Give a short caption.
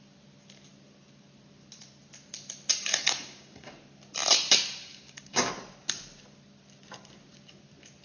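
A package of trading cards being handled and opened: short, sharp rustles, crinkles and scrapes of packaging. There are a few isolated ones.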